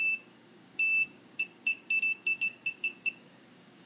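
The small alarm buzzer of a laser-beam tripwire beeps each time the beam to the photo sensor is broken. There is a high, steady beep at the start and another about a second in, then a quick run of about ten short chirps that stops a little past three seconds in.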